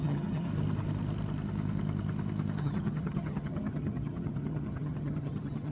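Bell UH-1 Huey-type police helicopter in flight, its two-bladed rotor and turbine making a steady beating drone that fades gradually as it moves off.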